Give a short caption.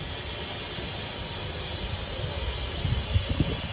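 Steam locomotive venting steam with a steady, even hiss.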